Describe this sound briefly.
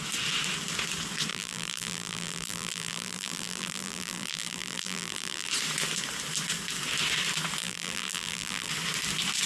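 Bacon frying in a pan over wood coals: sizzling fat with many sharp crackles and pops.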